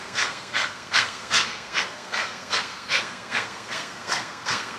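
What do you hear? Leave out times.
NSW 32-class 4-6-0 steam locomotive 3237 working hard as it approaches.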